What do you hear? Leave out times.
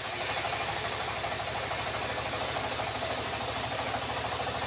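Engine-driven vertical band sawmill running steadily under load as its blade cuts a teak log into slabs: a constant engine drone with the hiss of the blade in the wood.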